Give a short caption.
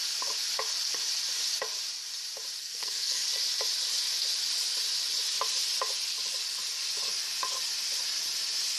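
Pork sizzling in a frying pan, a steady hiss throughout.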